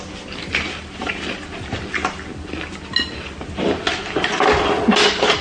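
Close-miked chewing of a fried shrimp egg roll: irregular crunches and mouth clicks, loudest about four and a half seconds in.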